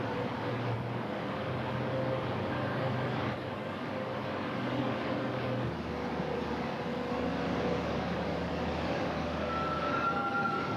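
Engine of an underground wheel loader running under load, a steady mechanical drone whose pitch drops about five and a half seconds in.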